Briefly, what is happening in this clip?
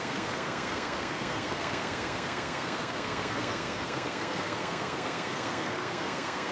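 Waterfall and creek rapids rushing, a steady full hiss of falling and churning water.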